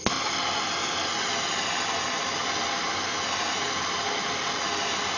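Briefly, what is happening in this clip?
Small handheld gas torch flame hissing steadily as it heats heat-shrink tubing on soldered wires.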